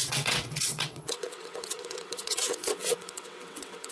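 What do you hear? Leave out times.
18650 lithium-ion cells clicking and rattling as they are handled and pushed into the plastic slots of a multi-bay battery charger.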